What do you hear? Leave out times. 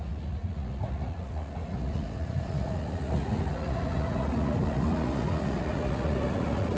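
JR West N700 series 7000 Shinkansen pulling into the platform and slowing to a stop: a steady heavy rumble of the passing train, with a whine that falls slowly in pitch as it decelerates.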